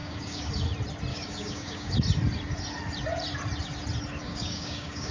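Small birds chirping over and over, with one sharp thump about one and a half seconds in.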